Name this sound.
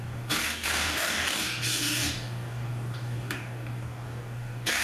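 power tool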